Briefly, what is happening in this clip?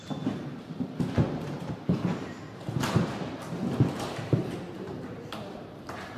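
Indistinct talking of visitors in a large hall, with scattered short knocks and thuds.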